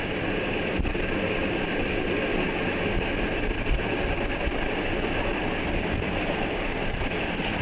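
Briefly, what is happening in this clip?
A TLK passenger coach running along the track.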